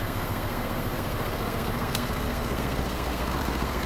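Belliss & Morcom high-speed steam engine driving a DC generator, running smoothly at a steady speed with a fast, even beat. A single light tick sounds about two seconds in.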